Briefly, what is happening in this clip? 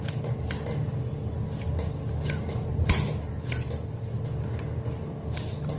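Small kitchen knife cutting a tomato held in the hand and a potato on the counter.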